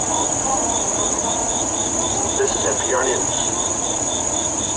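Insects singing in chorus: a steady high buzz with a chirp pulsing about five times a second.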